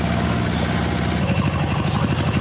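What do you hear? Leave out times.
Small Mitsubishi marine diesel engine (750 cc, 18 hp) running steadily, pushing a small open boat along, over the rush of water; its note shifts slightly a few times.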